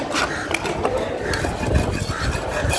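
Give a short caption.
A knife scraping the scales off a parrotfish on a wooden chopping block.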